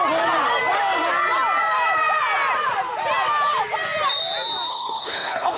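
Many spectators shouting and cheering over one another during a youth football play. A single high, steady whistle blast sounds for about a second, a little after the midpoint.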